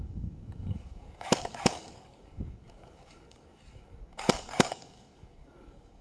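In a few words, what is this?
airsoft gun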